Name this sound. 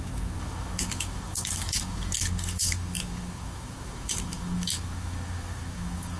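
necklace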